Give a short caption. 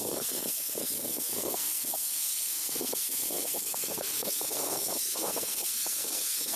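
15 scale live steam locomotive hissing steadily, with steam blowing from its cylinder cocks.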